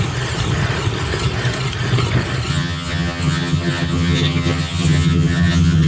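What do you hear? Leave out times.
Cyclocross bike being ridden over rough ground.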